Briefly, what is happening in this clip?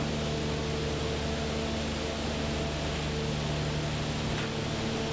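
Loud, steady machine hum with a rush of air noise over it.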